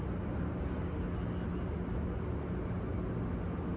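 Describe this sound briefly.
Steady background din of a large crowd, a low murmur of many people with a steady low hum beneath it.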